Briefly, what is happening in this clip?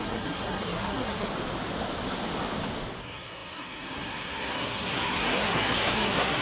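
Water rushing over rocks.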